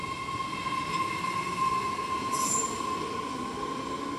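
New BART train pulling out of the station with a steady high-pitched whine over a rumble of wheels on rail. A brief high hiss comes about two seconds in.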